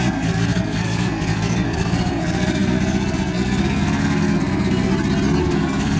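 Willys Jeep engine running steadily at low revs as the Jeep pulls slowly through mud.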